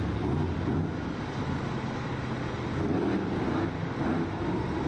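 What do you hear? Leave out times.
Monster truck engine revving hard over and over.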